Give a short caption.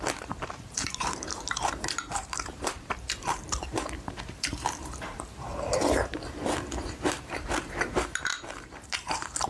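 Close-miked chewing of a mouthful of black sesame seeds with passion fruit: a dense, continuous run of tiny crunches and crackles.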